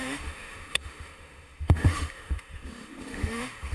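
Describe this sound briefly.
2005 Yamaha YZ125's 125cc two-stroke single-cylinder engine being ridden hard, its pitch rising and falling over and over with the throttle. Sharp knocks and clatter come through the whole time.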